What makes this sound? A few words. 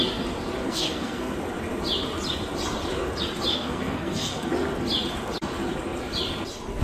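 bird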